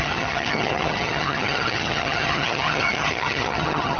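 Amtrak passenger train rolling away along the track: a steady rumble of wheels on the rails.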